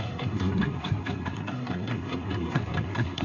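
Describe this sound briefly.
Small fishing boat's engine running steadily, with a fast even rattle of firing strokes.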